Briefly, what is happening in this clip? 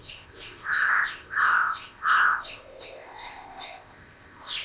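Birds calling: two loud harsh caw-like calls.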